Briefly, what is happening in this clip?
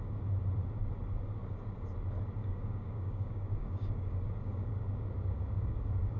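Steady low rumble of a car's engine and tyres heard from inside the cabin while driving along a street, with the sound sitting mostly in the deep bass.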